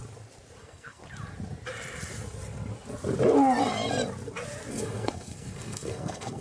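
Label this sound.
lion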